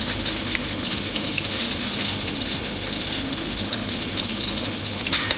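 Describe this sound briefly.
Tofu deep-frying in a wok of hot oil: a steady bubbling hiss, with a low steady hum underneath.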